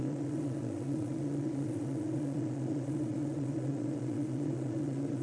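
A low, steady hum of two held tones with a faint hiss underneath, unchanging throughout.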